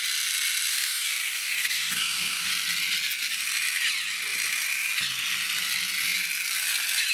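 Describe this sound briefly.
Battery-powered toy Jeep switched on: a few small clicks.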